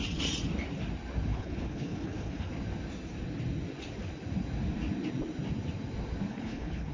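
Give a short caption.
Double-deck car-carrier wagons of a Sylt Shuttle train rolling past with a steady rumble of wheels on rail and clicking over the joints.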